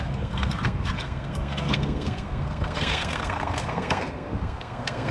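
Scrapes and clicks as a fallen stand-up scooter is handled and lifted off the road, over a low steady rumble.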